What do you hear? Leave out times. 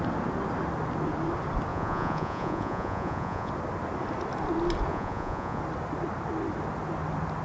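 Steady street ambience of distant traffic at a bus stop.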